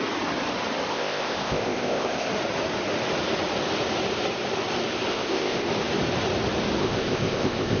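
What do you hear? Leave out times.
Small waterfall pouring into a plunge pool: a loud, steady rushing of falling and splashing water.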